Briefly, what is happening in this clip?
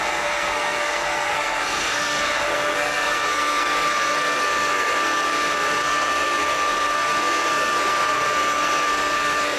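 Hand-held hair dryer with a diffuser attachment blowing steadily, a steady motor tone over the rush of air.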